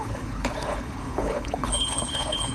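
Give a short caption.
Wooden spatula stirring and scraping through a hot chili sauce in a nonstick frying pan, a steady soft noise dotted with small clicks.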